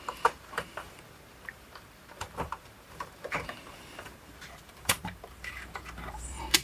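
Small clicks and rattles as the soldering iron's cable plug is pushed into the socket of a Weller EC2000 soldering station. About five seconds in, a sharp switch click as the station is turned on, then a low steady hum from the powered station, with one more click soon after.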